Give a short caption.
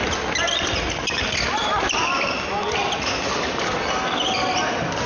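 Badminton rackets striking shuttlecocks in a large sports hall: sharp, frequent hits from the rally and from neighbouring courts. Players' voices and short shouts rise above them a few times.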